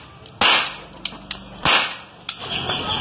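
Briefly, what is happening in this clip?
Toy cap revolver firing plastic ring caps.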